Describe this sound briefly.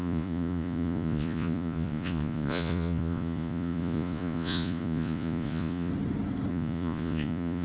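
Domestic cat purring steadily while being scratched under the chin.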